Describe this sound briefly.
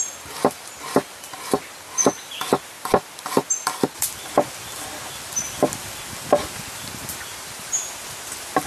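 A heavy knife chopping fresh turmeric root on a wooden chopping board.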